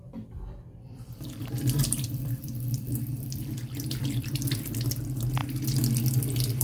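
Tap water running into a stainless steel sink and splashing over a ginger root being rinsed by hand. The water starts about a second in and cuts off suddenly near the end.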